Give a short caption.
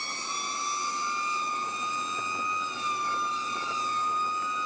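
Fire engine's siren wailing, heard from inside the cab, its pitch rising and falling unevenly.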